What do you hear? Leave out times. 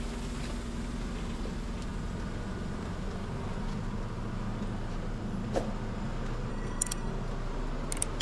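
Lorry's diesel engine running steadily, heard from inside the cab, with a few sharp clicks and knocks.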